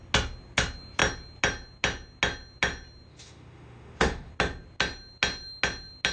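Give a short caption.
Hand hammer striking hot steel on an anvil, drawing out fork tines.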